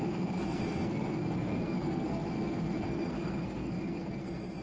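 Auxiliary power unit of a parked Airbus A320neo running: a steady turbine whine over a low rumble, fading out near the end.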